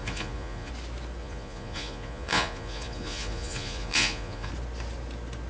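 Plastic bottom case of an Acer Predator Helios 300 laptop being pressed back on, its clips snapping into place twice, about a second and a half apart, with faint handling ticks in between.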